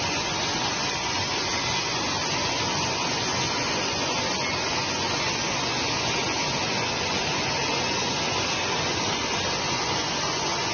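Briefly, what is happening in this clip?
Automatic glass edge polishing machine running, its grinding and polishing wheels working the edge of a glass sheet as it travels along the conveyor. The sound is a loud, steady, continuous whirring hiss with a faint steady tone under it.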